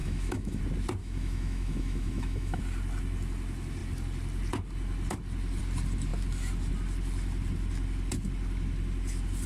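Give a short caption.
A large knife chopping through a great barracuda and striking the wooden board beneath, about a dozen sharp, unevenly spaced strikes as the fish is cut into steaks. Under it runs the steady low hum of an idling engine.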